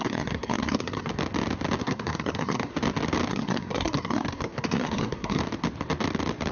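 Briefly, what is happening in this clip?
Aerial fireworks barrage.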